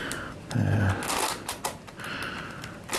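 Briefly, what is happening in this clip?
Plastic pieces of an mf8 Radiolarian 2 twisty puzzle clicking and clacking as its faces are turned by hand, in irregular runs of sharp clicks with short pauses between turns while it is being scrambled.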